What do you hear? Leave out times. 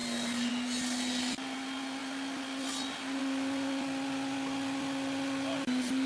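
Table saw running with a loud steady motor hum, ripping a strip of wood; a hissing cutting noise swells in stretches and the pitch sags slightly under load.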